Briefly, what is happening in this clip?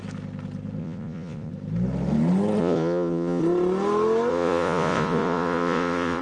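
Rally cars' engines revving hard and changing gear one car after another, with the revs rising and dropping again and again and abrupt changes where one car gives way to the next. Early on it is a Lamborghini Huracán Performante's V10.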